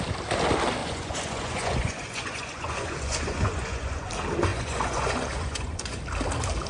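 Water splashing from a person swimming in a pool, over wind rumbling on the microphone.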